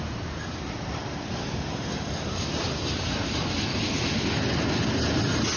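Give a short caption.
CSX autorack freight cars rolling past close by.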